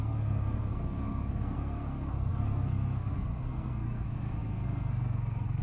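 Motorcycle engine running steadily at low revs, a constant low hum heard from the rider's seat.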